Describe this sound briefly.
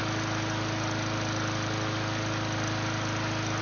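MTD Yard Machines 20-inch push mower's four-stroke engine starting up after priming.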